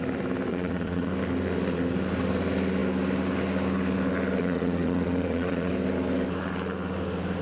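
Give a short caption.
Military helicopters hovering low over the water, their rotors and engines running steadily.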